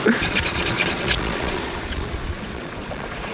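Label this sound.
knife whittling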